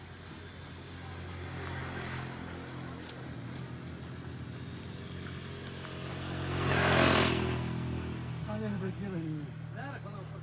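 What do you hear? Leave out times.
Motor-rickshaw loader's small engine idling steadily.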